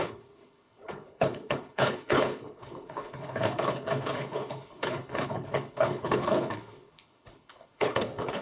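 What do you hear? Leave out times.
Screwdriver backing screws out of a desktop PC motherboard in its steel case: several stretches of rapid clicking and grinding metal.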